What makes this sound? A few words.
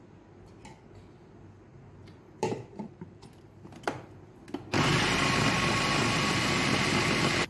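blender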